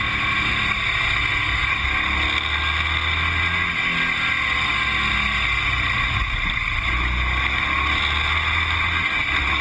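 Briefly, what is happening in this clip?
Steady running noise of a road vehicle on the move, heard through an on-board action camera.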